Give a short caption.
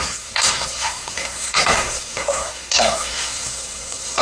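Wooden spatula stirring and scraping sliced onions around an aluminium pot, with a light sizzle of the onions frying in a little oil as they begin to brown.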